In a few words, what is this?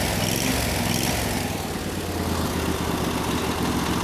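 small engine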